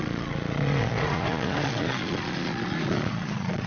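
Montesa trials motorcycle engine running at low revs, opened up in a short rising rev about a second in and easing back off. A few sharp knocks and clatters follow in the second half.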